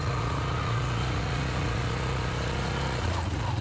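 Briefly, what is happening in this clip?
Motorcycle engine running steadily while the bike rides along a rough dirt road, a constant low drone.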